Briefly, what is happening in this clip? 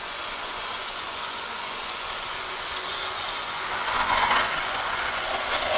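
H0-scale model train running on the layout track, heard as a steady rolling hiss.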